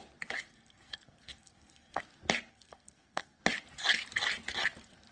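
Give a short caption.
Metal fork stirring a thick ricotta and crumbled sausage filling in a mixing bowl: irregular clicks and scrapes of the fork against the bowl, with a few longer scraping strokes.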